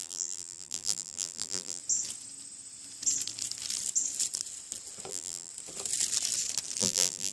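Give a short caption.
Knife blade cutting into a dead cicada's hard shell on a wooden board.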